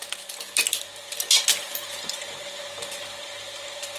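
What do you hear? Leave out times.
Steel cutter blades of a small twin-shaft shredder crunching up a die-cast Hot Wheels toy truck.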